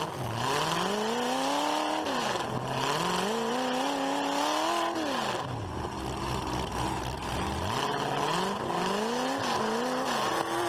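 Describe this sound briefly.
Full-size demolition derby car's engine, heard from inside the car, revving up and dropping back over and over.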